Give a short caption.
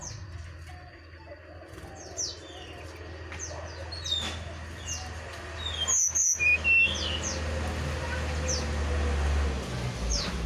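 Brown-chested jungle flycatcher calling: a long series of short, high, falling notes.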